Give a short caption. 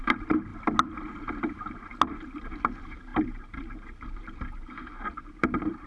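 Plastic kayak moving through choppy water: water splashing and lapping steadily against the hull, with frequent irregular sharp slaps and knocks.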